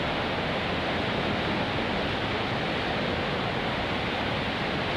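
Water rushing down an enclosed waterslide tube with a rider sliding through it: a steady, loud rush of water noise.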